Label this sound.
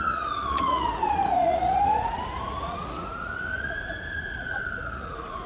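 ambulance siren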